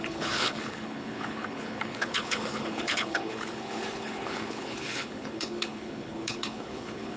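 A few small sharp clicks, mostly in pairs, and a couple of soft rustles from hands handling desk equipment, over a steady low hum.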